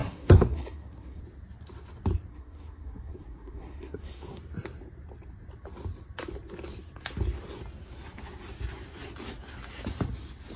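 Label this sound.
tissue paper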